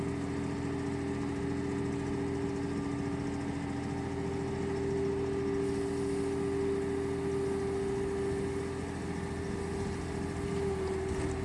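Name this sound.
skid steer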